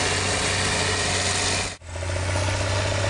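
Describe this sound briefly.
Ursus 1614 Turbo tractor's six-cylinder turbo-diesel running steadily under load while hauling a slurry tanker.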